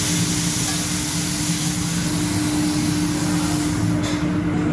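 Beef cubes sizzling on a hot teppanyaki griddle as they are seared, over a steady low hum. The sizzle drops away about four seconds in, leaving the hum.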